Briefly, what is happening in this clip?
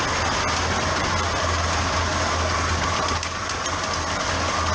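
15-inch-gauge steam locomotive 'The Bug' on the move, heard close up from on the engine: a steady rushing running noise with wheels clicking over rail joints.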